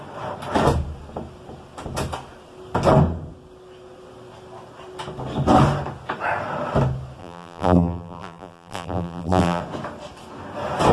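Wooden interior door being moved and knocked against its frame: a series of irregular knocks and thuds, the loudest about three seconds in.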